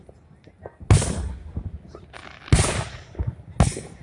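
Aerial firework shells bursting: three sharp booms, about a second in, past the middle, and near the end, the first two trailing off in a long rolling echo.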